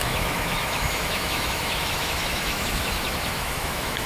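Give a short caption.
Steady outdoor background noise, a low rumble with hiss.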